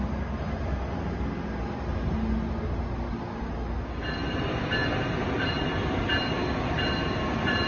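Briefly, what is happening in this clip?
Tri-Rail push-pull commuter train pulling out of the station.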